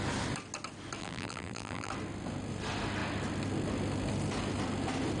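Light, sharp clicks and taps, a quick cluster in the first two seconds and two more near the end, over a steady hum and hiss. They come from handling a soldering iron on a printer circuit board.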